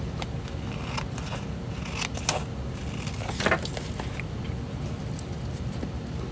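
Paper scissors snipping through patterned paper glued to an envelope flap: a few short, quiet snips spread through the stretch, the sharpest about three and a half seconds in.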